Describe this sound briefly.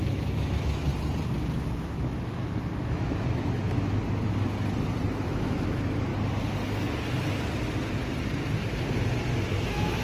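Town street traffic: cars running and passing over a steady low rumble.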